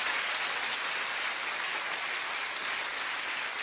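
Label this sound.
audience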